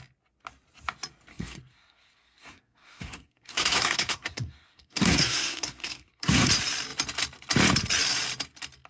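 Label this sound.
recoil starter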